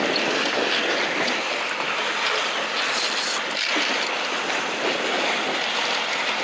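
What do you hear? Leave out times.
Wind and sea noise on an open fishing boat.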